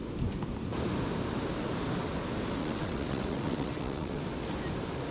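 Ocean surf breaking and washing over shoreline rocks: a loud, steady rush of noise that fills out about half a second in.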